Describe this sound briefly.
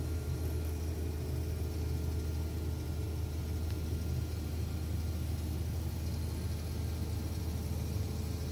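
Combine harvester running steadily, heard from inside the cab: a constant low engine hum that does not change.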